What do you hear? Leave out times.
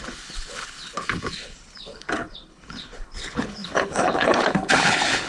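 Rubble stones knocking and clattering against each other and a metal basin as they are loaded and carried, in irregular runs of rattling with a few sharp knocks.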